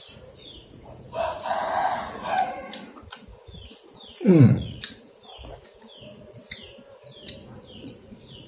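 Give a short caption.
Soft papaya being eaten from a spoon, with quiet chewing and slurping, against a rapid run of short, high, falling bird chirps.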